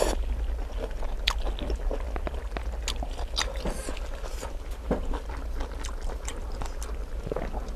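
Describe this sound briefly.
A person eating noodles.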